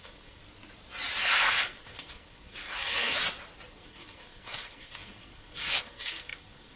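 Freshly forged steel cleaver's edge slicing through a sheet of paper in a sharpness test: two faint swishing cuts of under a second each, about a second and a half apart, then a shorter, sharper cut near the end.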